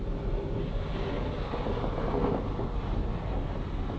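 Planchette sliding across a wooden Ouija board under the players' fingers, a continuous rubbing scrape that grows louder a little after a second in and eases off toward the end.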